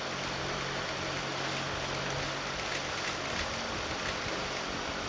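Steady background noise with a low hum and a few faint clicks.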